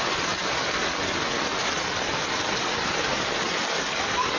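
Heavy rain falling steadily onto standing floodwater, an even, dense hiss.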